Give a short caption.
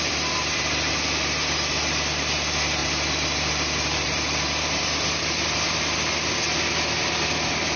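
Large log band saw running steadily, an even, loud machine drone with a deep hum.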